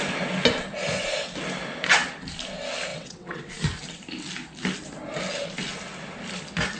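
Fingers mixing moist rice on a steel plate: wet squishing with the hand scraping the metal, and a few sharper clicks.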